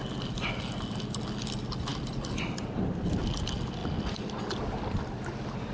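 Boat engine running steadily with a low hum, while a conventional saltwater reel is cranked with light mechanical clicking as a fish is reeled up.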